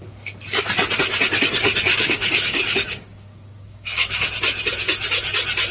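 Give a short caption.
Shaker cup of milk and energy powder being shaken hard.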